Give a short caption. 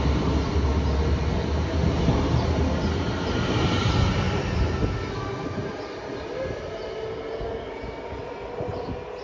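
DB regional electric multiple-unit train pulling out and running past the platform.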